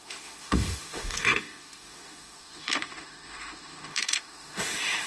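Light knocks and clicks of a MerCruiser's round metal flame arrestor being lifted off the carburetor and set down on the engine: a low thump, a sharp knock, a few single clicks and a quick rattle of clicks about four seconds in.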